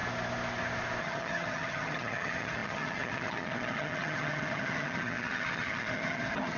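George Foreman Jr. rotisserie running, its motor humming steadily as the basket turns. A single sharp click comes near the end.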